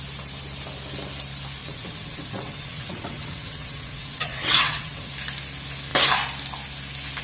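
Potatoes, chorizo and sausage frying in a pan with a steady sizzle. From about four seconds in, a spatula scrapes through the pan in several strokes, stirring in freshly added chopped onion and bell peppers.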